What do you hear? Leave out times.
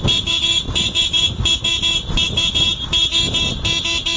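Motorcycle riding along a road, its engine and wind rumbling on the microphone.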